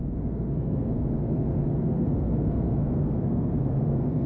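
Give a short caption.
Steady cabin noise of an Airbus A330-200 airliner in cruise: a low rumble of engines and airflow with a steady hum.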